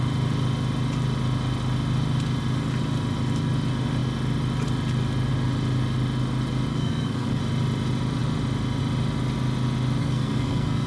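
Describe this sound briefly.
An engine running steadily at constant speed: an unbroken, even drone with a strong low hum and a few fixed higher tones.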